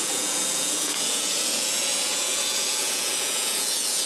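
Electric arc welding on a steel bracket: the arc gives a steady, even hiss, with one faint tick about half a second in.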